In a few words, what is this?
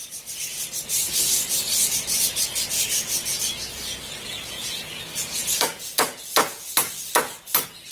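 hammer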